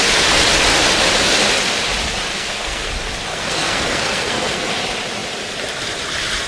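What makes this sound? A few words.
surf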